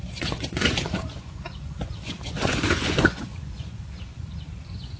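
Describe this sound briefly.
Junglefowl clucking in short bursts of sharp calls.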